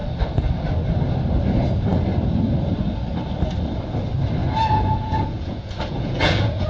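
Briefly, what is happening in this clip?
Vale of Rheidol narrow-gauge steam tank locomotive No. 7 drawing slowly nearer with a steady low rumble.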